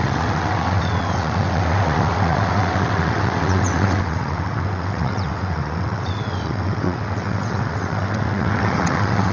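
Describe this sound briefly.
Steady vehicle and road-traffic noise.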